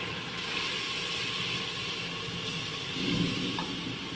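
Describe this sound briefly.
Onion paste and ground spices sizzling in hot oil in a pressure cooker pan while a spatula stirs them.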